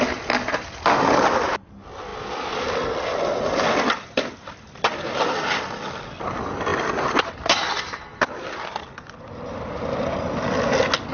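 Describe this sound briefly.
Skateboard wheels rolling on concrete, swelling and fading, broken by many sharp clacks of the board popping and landing.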